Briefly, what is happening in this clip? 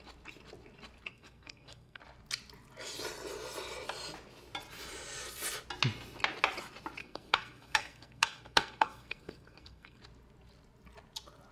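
Close-miked eating of hamburger steak in sauce: chewing, with a metal spoon clinking and scraping against a stainless-steel pan. The clicks come again and again.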